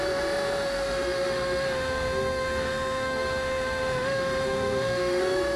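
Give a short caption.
FPV quadcopter's electric motors and propellers whirring, heard up close through the craft's onboard camera.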